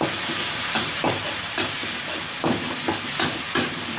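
A metal spatula scrapes and knocks against a wok while stir-frying a ground chili and tomato paste in hot oil, over a steady sizzle. There are about nine sharp clacks at uneven intervals.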